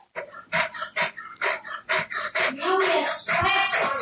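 Dog panting quickly, about two to three breaths a second, with a short voice-like pitched sound near the end.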